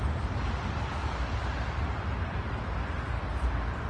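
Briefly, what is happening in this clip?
Steady outdoor background noise: a low rumble with a hiss over it, typical of distant road traffic heard from a park.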